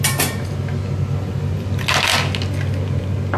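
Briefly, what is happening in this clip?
Metal spatula, tongs and spoon clinking and scraping against a steel teppanyaki griddle and a china plate, in scattered sharp clinks over a steady low hum.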